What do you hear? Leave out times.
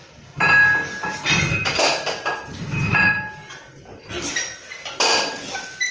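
Iron weight plates clanking against each other and the barbell as they are handled, a series of about ten sharp metal knocks, several with a short ring after them.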